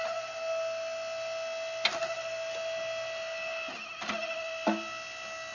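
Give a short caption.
Split Fire 1165 electric log splitter running with a steady whine from its motor and pump, swelling at times as the ram pushes. Hickory shorts crack apart on the wedge, and split pieces knock onto the metal tray.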